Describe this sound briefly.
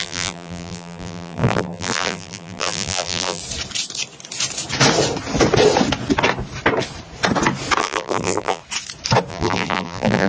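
Plastic makeup containers and compacts being picked up, set down and shuffled about on a cluttered vanity table: an irregular run of clicks, taps and scrapes.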